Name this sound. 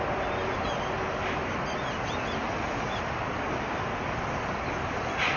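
steam train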